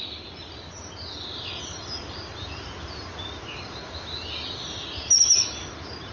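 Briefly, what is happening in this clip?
Dunnock singing.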